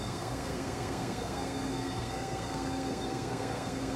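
Steady machinery hum with a few constant tones running through it, from powered-up equipment and ventilation on a factory floor.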